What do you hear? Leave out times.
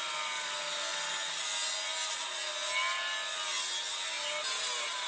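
Makita angle grinder with an abrasive cut-off disc cutting lengthwise through a steel chainsaw guide bar: a continuous loud grinding screech, the motor's pitch wavering as the disc bites.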